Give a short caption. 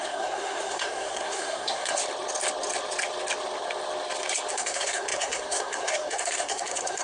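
Small kitchen knife peeling and slicing an apple on a plastic cutting board.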